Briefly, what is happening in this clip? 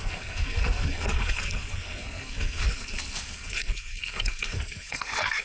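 Mountain bike rolling down a loose gravel singletrack, with tyres crunching, the bike rattling and wind rumbling on the camera's microphone.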